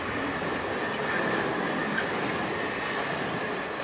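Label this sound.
freight train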